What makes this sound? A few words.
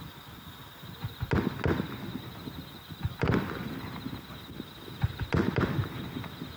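fireworks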